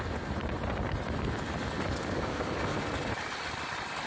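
150 cc motorcycle riding along a dirt road, its engine rumble mixed with wind buffeting the microphone and a few short rattling clicks early on. The sound drops suddenly in level a little over three seconds in.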